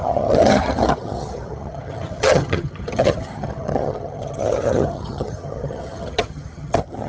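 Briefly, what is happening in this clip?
Skateboard wheels rolling and carving around a concrete pool bowl.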